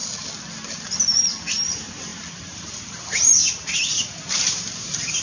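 A few short, high-pitched animal squeaks, some gliding up or down in pitch, over a steady low background hum.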